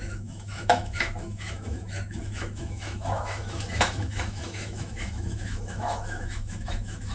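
Pipe slice (a hand-turned rotary pipe cutter) being worked round a copper pipe: a sharp click as it goes on, then faint, quick scraping ticks as the blade is turned round and cuts into the pipe.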